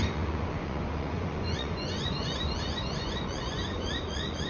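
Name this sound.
bus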